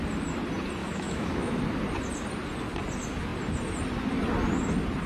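Uneven low outdoor rushing noise, with high, thin bird chirps repeating every second or so.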